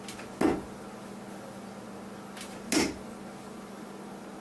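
Two 26-gram steel-tip darts striking a dartboard one after the other: two sharp thuds about two seconds apart.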